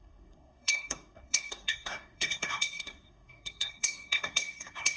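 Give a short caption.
Metal spoon stirring coffee in a glass mason-jar mug, clinking rapidly against the glass with a ringing tone.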